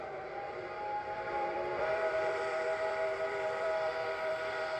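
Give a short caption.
Steam locomotive's chime whistle sounding several notes at once in long blasts.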